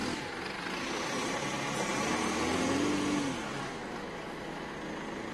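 Wheeled backhoe's diesel engine running while the front loader bucket tips a load of soil into a trench; its note rises and then falls back about halfway through.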